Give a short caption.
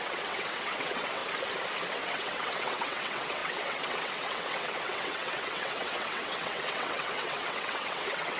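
Shallow river water flowing and rippling over rocks: a steady rushing, mostly high in pitch with little low rumble.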